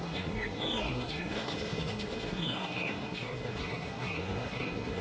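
Small birds chirping: a run of short calls that slide down in pitch, with a brief rapid trill about one and a half seconds in, over a steady low background rumble.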